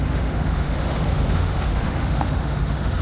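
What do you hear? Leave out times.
Heavy diesel engine running, its pitch stepping up and down several times as it changes speed.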